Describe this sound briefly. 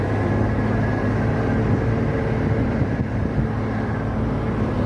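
Truck engine running steadily as the truck drives along, with road and cab noise under it.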